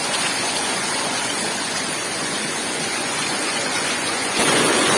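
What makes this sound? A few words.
stream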